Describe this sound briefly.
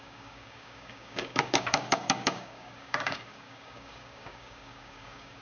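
Knocks and clinks against an aluminium cooking pot.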